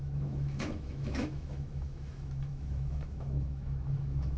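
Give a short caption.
Gondola lift machinery heard from inside a cabin.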